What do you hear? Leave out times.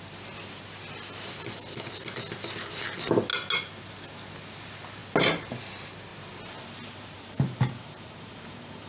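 A small bowl and a fork clinking and tapping against a glass mixing bowl: scattered sharp clinks.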